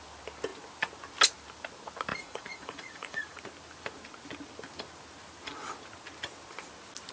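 Mouth sucking on a turbocharger wastegate actuator's vacuum port to draw a vacuum and test its diaphragm: scattered small clicks and lip smacks, with one sharper click about one and a half seconds in.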